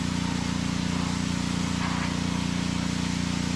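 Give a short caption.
Pressure washer running steadily, with the hiss of water spraying from the wand.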